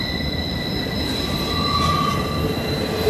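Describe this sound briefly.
Double-stack intermodal freight cars of a CSX train rolling past at close range on a curved trestle. Their wheels squeal against the rails on the curve in long, high-pitched tones that swell and fade several times over the rumble of the cars.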